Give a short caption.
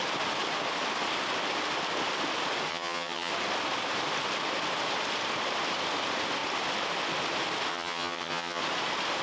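Small mountain-stream waterfall falling in two cascades over rock: a steady, even rush of splashing water.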